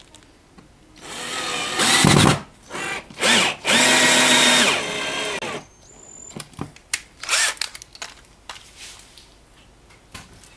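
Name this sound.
power screwdriver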